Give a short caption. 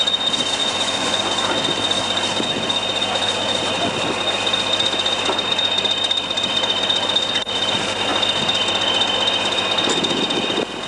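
A pair of Class 20 diesel locomotives pulling a train away, heard from a carriage window.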